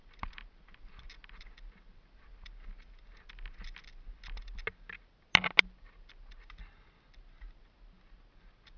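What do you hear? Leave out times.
Mountain bike rattling and clattering over a rough trail, with irregular clicks from the chain and frame and a low rumble of wind on the microphone.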